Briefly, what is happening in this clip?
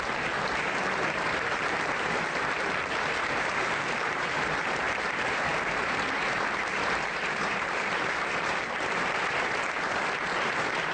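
Audience applauding steadily and loudly, a dense continuous clapping.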